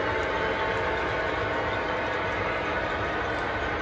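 Lionel O-gauge model trains running on three-rail metal track: a steady rumble of motors and wheels.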